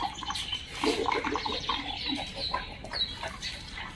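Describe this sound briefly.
Several dogs moving about on a hard tiled floor, with scattered small clicks and taps, and a few birds chirping in the background.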